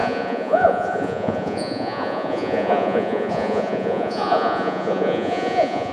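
Basketball-game sounds in a large gym: short sneaker squeaks on the hardwood court over the murmur of spectators' voices, with a couple of sharp thuds near the start.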